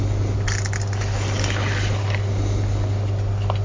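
Soft rustling and a few light clicks of recording tape and a tape measure being handled, with a cluster of clicks about half a second in and single ticks near the end, over a steady low electrical hum.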